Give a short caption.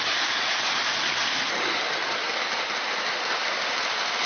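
Lionel 2350 EP5 postwar O-gauge locomotive running laps on three-rail track, pulling freight cars: a continuous whir of the motor and wheels rolling on the steel rails. It grows louder and fainter a few times as the train comes past and moves away.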